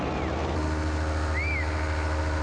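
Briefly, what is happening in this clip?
Paramotor engine running in flight.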